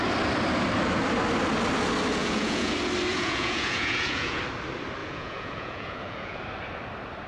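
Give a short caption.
Twin-engine jet airliner on final approach with gear down passing low overhead.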